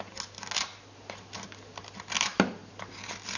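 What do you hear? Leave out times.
A sharp kitchen knife cutting through and prying off the shell of a boiled king crab leg on a plastic cutting board.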